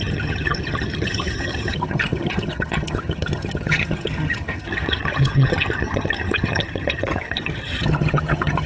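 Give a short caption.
Muffled underwater bubbling and gurgling from scuba divers' exhaled air, with scattered small clicks.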